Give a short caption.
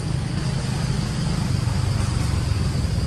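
Steady high-pitched insect drone over a constant low rumble, with a few faint ticks.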